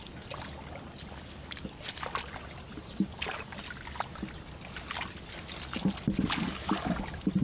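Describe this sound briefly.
Hands sloshing and splashing in a shallow muddy ditch while groping for fish, with scattered irregular splashes and squelches.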